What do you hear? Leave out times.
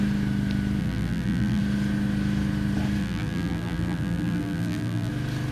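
An engine running steadily at a constant speed, an even low hum with no revving.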